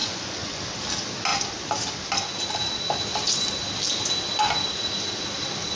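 Mustard oil sizzling in an aluminium kadai with dried red chillies and nigella seeds for a tempering, while a wooden spatula stirs and knocks against the pan about half a dozen times. The sharpest knock comes a little before the end.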